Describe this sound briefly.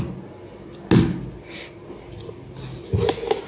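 Hard plastic clicks and knocks as 3D-printed plastic brackets and a disc are handled and pressed onto a small DC pump motor. A few single knocks come first.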